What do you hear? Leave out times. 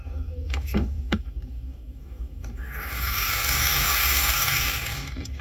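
A long hit drawn through a dab rig.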